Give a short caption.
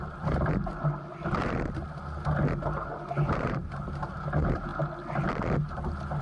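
Racing coxless four rowed at race pace.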